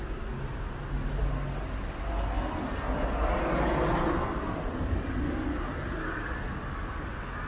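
Street traffic: a car passes on the wet road, its tyre hiss swelling to a peak about four seconds in and fading, over a steady low engine rumble.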